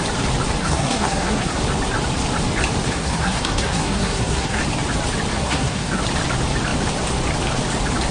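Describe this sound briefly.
Rain falling steadily on a water surface: a dense, even patter of drops splashing.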